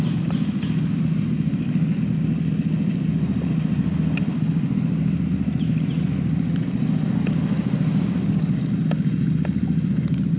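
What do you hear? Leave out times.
Squid rings frying in oil in a pan, sizzling loudly.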